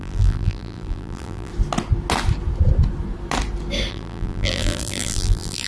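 Hands handling a plastic surprise egg: a few sharp clicks of fingers on the plastic shell, then, over the last two seconds, a scratchy tearing as the sticker label is peeled off the egg.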